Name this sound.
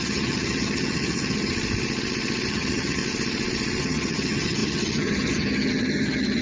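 water pump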